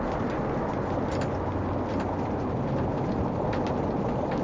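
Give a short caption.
Wood logs burning in a fireplace: a steady rushing noise of the flames with scattered, irregular sharp crackles and pops.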